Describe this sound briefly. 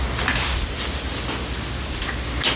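A few light metallic clicks from a horse bridle's bit and fittings as it is held at the horse's mouth.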